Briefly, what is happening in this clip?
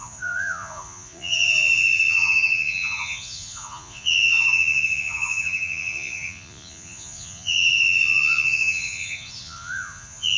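Birds calling in woodland.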